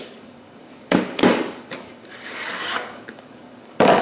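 Plastic VHS cassettes and cases being handled: two sharp clacks about a second in, a quarter second apart, then a longer scraping rustle, and another clack near the end.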